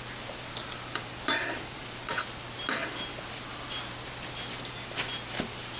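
A spoon clinking and scraping against a ceramic bowl of SpaghettiOs: light, irregular taps, about a dozen, some with a brief high ring.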